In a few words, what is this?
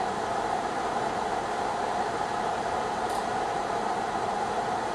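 GPU fan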